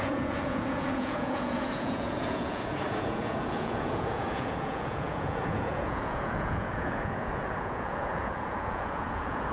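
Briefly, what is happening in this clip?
Airbus A321-200 airliner's jet engines on landing approach: a steady jet noise.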